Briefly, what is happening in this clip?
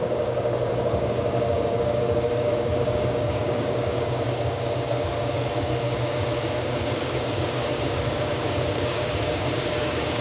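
GE 15 kg top-load washing machine in its final spin cycle.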